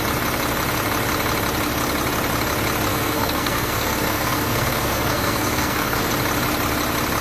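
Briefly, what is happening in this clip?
2004 GMC C7500 truck engine idling steadily, heard up close in the open engine bay, with the belt-driven air-conditioning compressor engaged and spinning.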